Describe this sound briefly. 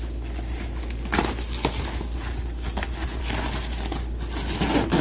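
Plastic bubble wrap being cut and pulled off a box, crinkling and tearing in irregular crackles and clicks, over a steady low hum.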